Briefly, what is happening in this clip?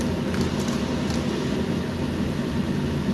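Steady low hum of a running machine.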